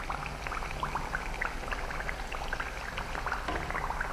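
Kadboli deep-frying in hot oil: a steady scatter of small crackles and pops.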